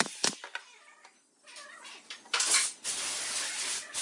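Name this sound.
nail gun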